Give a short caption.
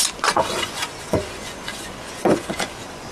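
Scattered sharp clicks and knocks from handling tools and timber during carpentry work, irregularly spaced.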